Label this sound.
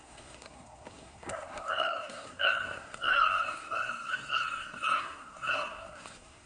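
beagle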